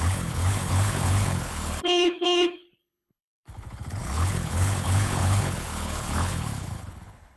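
Car engine running with a low pulsing rumble. About one and a half seconds in, a car horn gives two short honks. After a second of silence the engine sound comes back and fades out near the end.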